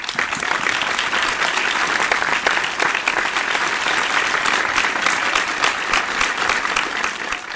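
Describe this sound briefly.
Audience applauding.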